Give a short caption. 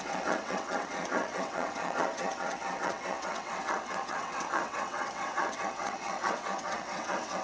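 MTH G scale model steam train running on the track.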